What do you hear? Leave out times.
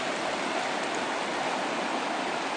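Floodwater from an overflowing river flowing across a flooded field: a steady, even rushing noise.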